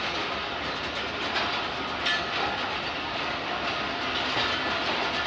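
Passenger coaches of a departing express train rolling past close by on the adjacent track: a steady rumble of wheels on rails, with a few sharp clicks as wheels cross rail joints.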